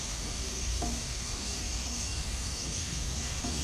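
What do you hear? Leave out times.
Aerosol chain lube being sprayed in a long steady hiss onto a motorcycle drive chain.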